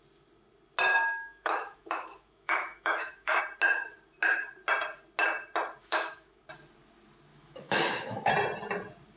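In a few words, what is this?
spoon on plate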